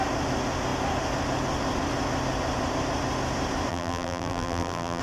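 Heavy machinery engine running steadily at idle, a constant low hum with no change in pitch or load.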